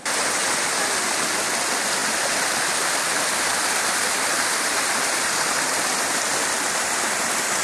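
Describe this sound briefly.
Shallow creek water rushing over small rock cascades.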